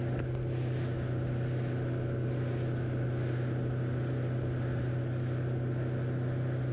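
Motorboat engine running at a steady speed, a constant low hum with a rush of noise over it.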